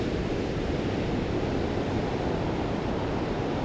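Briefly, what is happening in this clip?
Ocean surf breaking on a sandy beach and against shoreline rocks.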